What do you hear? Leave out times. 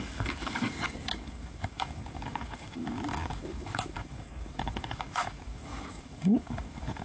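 Sony RMT2100 remote control's plastic case being worked open by hand.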